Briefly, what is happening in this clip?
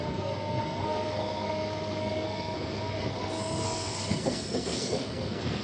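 Electric suburban local train running at speed, heard from its open doorway: wheels rumbling and clattering on the track.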